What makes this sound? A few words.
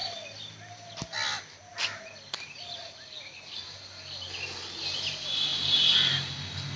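bird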